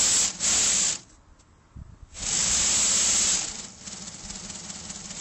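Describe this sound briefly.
Lego Technic V8 engine model running on compressed air, with a loud hiss of air.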